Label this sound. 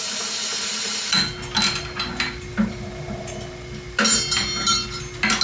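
sanding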